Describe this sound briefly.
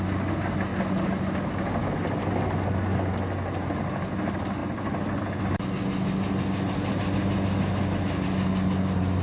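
Kubota tracked rice combine harvester's diesel engine running steadily under load.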